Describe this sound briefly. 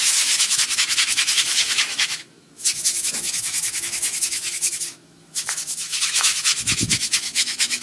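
Fingers rubbing quickly through hair and over the scalp during a head massage, a dense scratchy rustle.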